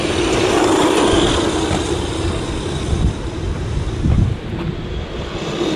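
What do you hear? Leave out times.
A 1/10-scale PXtoys 9204E RC truck running on asphalt: its 540 brushed electric motor whines and its tyres rumble.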